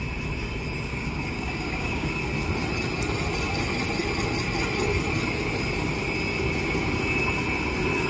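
Automatic bottle capping machine and its conveyors running, a steady mechanical hum with a thin, steady high whine.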